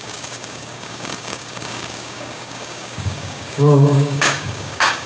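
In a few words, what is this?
microphone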